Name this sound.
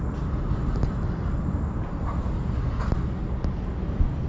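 engine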